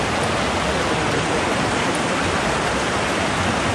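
Shallow river water rushing fast over rocks in rapids: a loud, steady rush.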